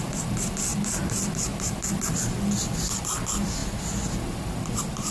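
Pencil strokes on drawing paper: faint, short scratching marks in several quick bursts as guideline lines are sketched.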